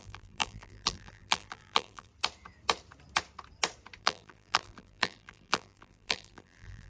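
Flatbread dough slapped between the palms to flatten it by hand, a steady run of sharp slaps about two a second that stops near the end.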